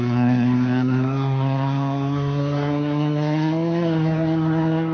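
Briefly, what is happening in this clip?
Two rally cars on a gravel stage, one after the other, each engine accelerating hard, its pitch climbing and dipping at the gear changes.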